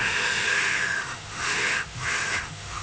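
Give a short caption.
Kärcher spray-extraction carpet cleaner running, its vacuum motor giving a steady hiss with a faint whine as the hand nozzle sucks water and dirt out of car floor carpet.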